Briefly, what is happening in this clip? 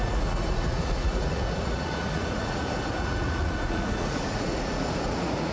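Steady jet-turbine whine on an airport apron: several high, steady whistling tones over a deep rumble.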